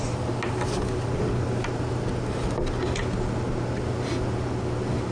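Steady low hum with a few faint clicks and light taps from wooden furniture panels and screws being handled and lined up.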